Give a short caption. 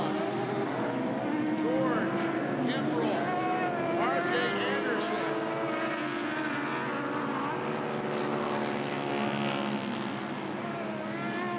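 Several racing UTV (side-by-side) engines running hard together, their pitch rising and falling over and over as the drivers work the throttle.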